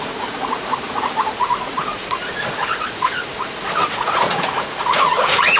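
Guinea pigs scurrying over cage bedding and squeaking in short, repeated squeaks during a bout of play. The sound gets louder and busier about three and a half seconds in, with more scuffling.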